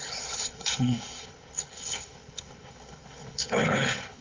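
Close-up eating sounds from a person eating ramyun: a slurp as food goes into the mouth, then light clicks of utensils on the bowl. There is a short grunt about a second in, and a loud vocal exhale or belch near four seconds.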